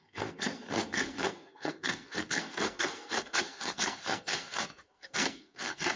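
Hand wood saw cutting through 110 mm plastic drainage pipe, in quick back-and-forth rasping strokes, about three a second, with a brief pause past halfway.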